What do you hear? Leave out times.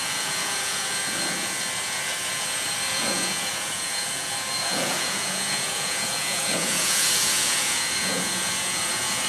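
1913 0-4-0 steam locomotive under steam, moving slowly.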